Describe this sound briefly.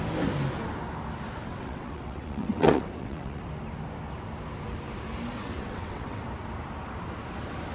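Pickup truck engine idling steadily, with the knocks and clanks of tools and cases being set into the truck bed.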